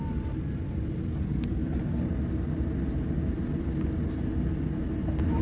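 Steady low rumble of a Boeing 787 airliner's cabin on the ground, engines running as it starts to taxi, with a faint steady hum and a few faint clicks.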